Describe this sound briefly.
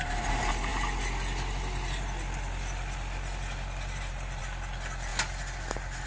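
A farm tractor's engine running steadily close by, pulling a four-row corn planter.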